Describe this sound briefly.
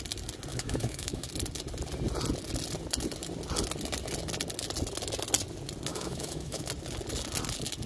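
Wood fire crackling, with frequent small pops and a few sharper snaps over a steady low rush.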